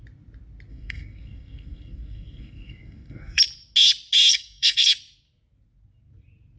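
Black francolin calling: five loud, harsh notes in quick succession about three and a half seconds in, lasting about a second and a half in all.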